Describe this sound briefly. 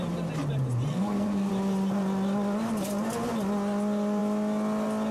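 Citroën Saxo rally car's engine at full throttle, heard inside the cockpit: the revs climb steadily in each gear.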